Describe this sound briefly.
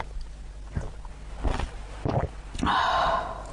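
Close-miked mouth sounds of a person sipping and slurping slushy crushed ice through a straw and from the rim of a plastic container, with scattered small wet clicks.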